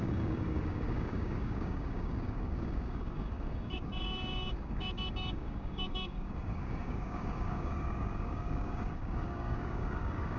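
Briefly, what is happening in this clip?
Yamaha R15 sport bike's single-cylinder engine running at a steady high speed under heavy wind rush.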